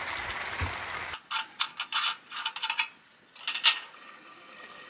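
Steady rain hiss that cuts off after about a second and a half, followed by a series of sharp clicks and knocks from small objects being handled.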